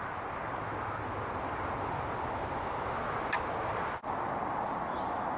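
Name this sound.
rustling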